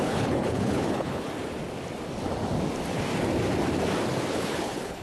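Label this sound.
ocean waves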